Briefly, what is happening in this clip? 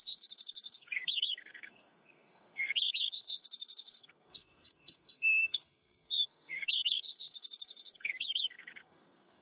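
Sparrow singing.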